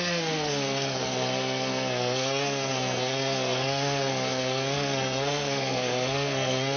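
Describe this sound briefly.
Echo 350c two-stroke chainsaw cutting a felled ash log.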